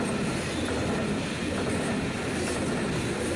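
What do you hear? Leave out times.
Container freight train rolling past.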